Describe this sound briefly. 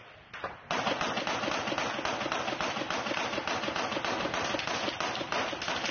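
Small-arms gunfire in combat.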